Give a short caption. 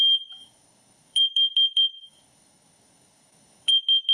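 X-Sense XC01-M carbon monoxide alarm sounding its self-test, which signals that the alarm is working correctly: a short high-pitched chirp.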